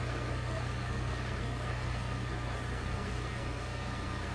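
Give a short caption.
Room tone: a steady low hum that does not change.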